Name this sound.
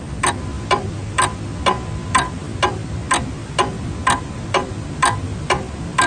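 clock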